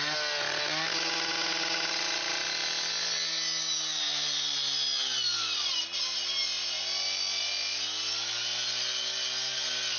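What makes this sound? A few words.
rotary saw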